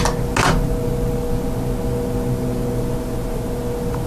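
Computer keyboard keystrokes: a few light key taps at the start, then one sharper keystroke about half a second in, as a command is typed and entered. A faint steady hum runs underneath.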